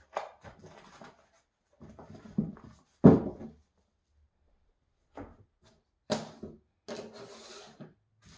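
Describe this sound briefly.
Magazines being lifted off a wooden coffee table.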